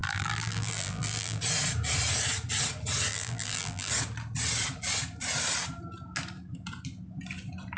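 Aerosol spray-paint can spraying a motorcycle rim in a run of short hissing bursts for about six seconds, then stopping, leaving a few faint knocks as the wheel is turned by hand.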